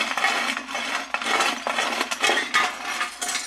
Trashy Broken Metal
Broken pottery moving around in a large aluminum brewing pot.
broken, chains, clang, clattering, creepy, glass, halloween, iron, metal, metallic, moving, pot, pottery, rattle, rattling, rumbling, shake, shaked, shaking, smashed